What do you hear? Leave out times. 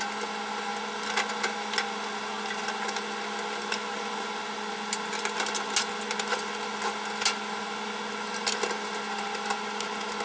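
Fast-forwarded sound of screws being driven with a hand screwdriver into a steel computer case to fix the power supply: scattered sharp metallic clicks and ticks over a steady hum.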